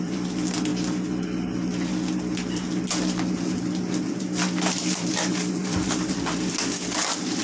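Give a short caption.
Cardboard and plastic packaging being torn open and handled.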